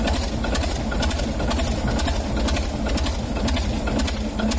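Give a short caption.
Six-cylinder diesel locomotive engine idling with its exhaust manifold removed, so the exhaust blows straight out of the open ports.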